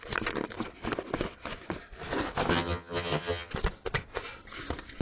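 Thin paper rustling and crinkling with irregular soft crackles and clicks, as a folded origami sheet is handled and its folds are pressed open into a box shape.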